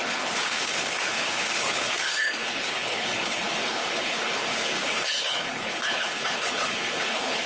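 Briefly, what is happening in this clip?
Shimeji mushrooms sizzling steadily in a hot wok as they cook off their water, with a few sharp clinks and knocks along the way.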